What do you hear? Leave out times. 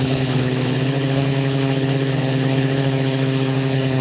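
DJI F450 quadcopter's four 2212/920kv brushless motors spinning 10-inch propellers, heard from the camera on the airframe. A loud buzzing hum whose pitch wanders up and down with the throttle.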